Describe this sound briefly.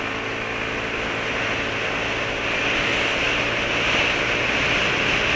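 Wind and road noise from a Yamaha scooter being ridden, growing steadily louder as it gathers speed.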